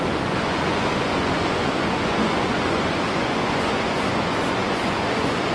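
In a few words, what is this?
ocean waves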